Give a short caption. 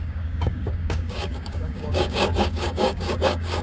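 Hand saw cutting through wood in quick, rhythmic back-and-forth strokes, in several bouts with short pauses between them.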